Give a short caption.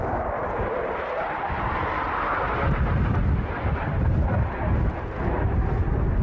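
F/A-18D Hornet's twin General Electric F404 turbofans, loud jet noise with a heavy low rumble underneath.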